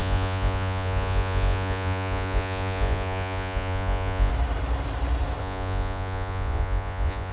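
Two V60 diesel shunting locomotives running together as they pull away, a steady engine drone that gradually fades with distance.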